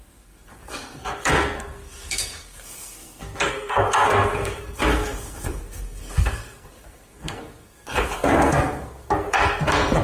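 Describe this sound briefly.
Old radiator valve insert being wound out of the radiator with a hexagonal insert tool turned by an adjustable spanner: metal clicks and scraping in several irregular bouts.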